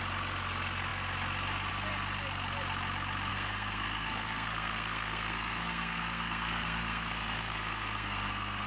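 Land Rover 4x4's engine running steadily at low revs as it crawls slowly over bare rock, with a constant hiss over it; the engine note shifts slightly about halfway through.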